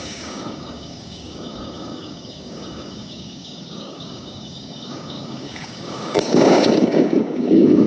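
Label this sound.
gunshot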